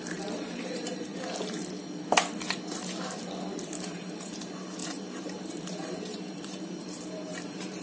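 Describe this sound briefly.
A hand rubbing wet spice marinade into raw chicken pieces in a bowl: soft squishing and rubbing, with about four light knocks against the bowl, over a steady low hum.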